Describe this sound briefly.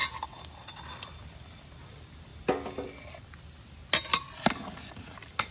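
Metal ladle stirring drumstick pieces in a large aluminium pot of simmering water, with about ten irregular knocks and scrapes of the ladle against the pot. A steady low rumble runs underneath.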